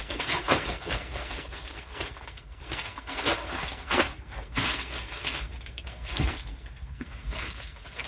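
Plastic packaging bags and clothing rustling and crinkling as garments are handled and put back into their bags, in a run of irregular rustles.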